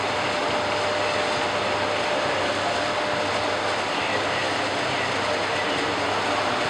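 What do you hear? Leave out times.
Steady running-train noise, an even, unbroken sound of trains on rails.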